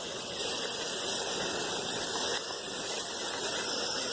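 Steady rushing of floodwater flowing along a street curb.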